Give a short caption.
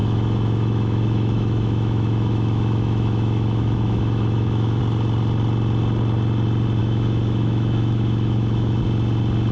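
Motorcycle engine running steadily at a constant cruising speed, a low, even drone with no gear changes or revving.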